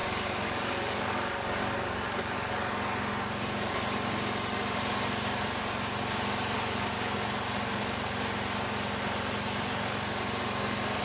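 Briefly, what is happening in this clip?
John Deere GT262 garden tractor's engine running steadily while it pushes snow with its front blade.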